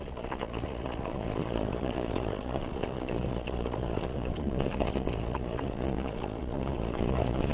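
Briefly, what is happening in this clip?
Mountain bike rolling fast downhill on a dirt and gravel road: tyres crunching over the gravel and the bike rattling, with wind rushing over the camera microphone.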